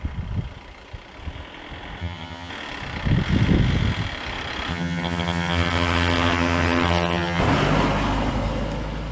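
Jeep engine running as the vehicle drives past close by, swelling to its loudest in the middle and easing off near the end, with a low steady engine hum underneath from about seven and a half seconds in.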